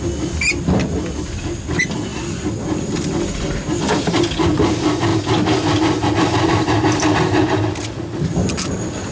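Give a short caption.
A 760 mm narrow-gauge steam locomotive running slowly up close, with rhythmic exhaust chuffs and hissing steam.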